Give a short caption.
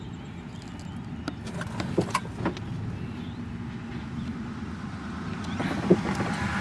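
Golf cart moving across the grass.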